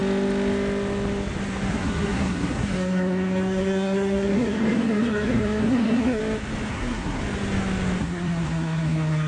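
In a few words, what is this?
race car engine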